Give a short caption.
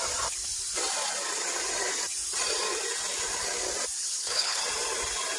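Saker mini cordless electric chainsaw running and cutting through a pine 2x4, one cut after another.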